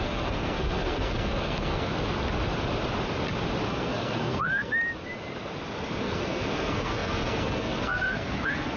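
Water pouring over a low concrete dam spillway into whitewater: a steady rush. A few short rising chirps cut through about halfway in and again near the end.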